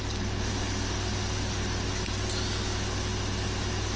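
Steady low mechanical hum with an even hiss, like a fan or air-conditioning unit running. Two faint sharp clicks stand out, one near the start and one about halfway through.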